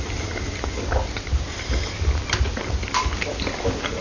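Close-miked chewing of fufu and meat, with scattered small wet clicks from the mouths.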